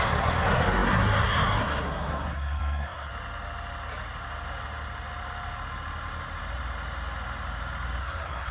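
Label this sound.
tractor engine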